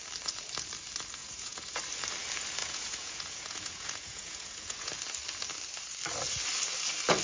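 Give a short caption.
Chopped garlic sizzling in hot oil in a nonstick frying pan: a steady hiss with fine crackling.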